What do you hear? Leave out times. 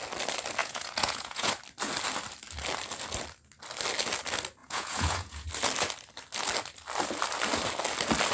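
Clear plastic packaging bags crinkling and rustling as bagged hair bundles are handled and shifted about, in uneven handfuls with many short pauses.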